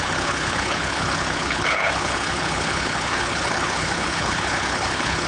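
A vehicle engine idling steadily, with a short click and hiss about one and a half seconds in.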